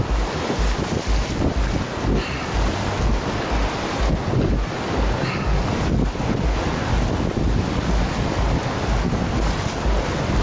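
Whitewater rapids rushing loudly around an open canoe, with wind buffeting the microphone in uneven low rumbles.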